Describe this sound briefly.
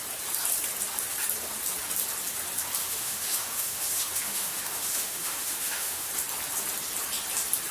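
Steady rain falling, a continuous hiss with many small drop patters and no change in level.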